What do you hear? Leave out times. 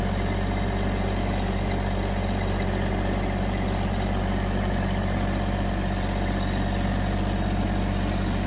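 Massey Ferguson GC1705 subcompact tractor's three-cylinder diesel engine running steadily as the tractor drives with a load of brush on its loader's pallet forks.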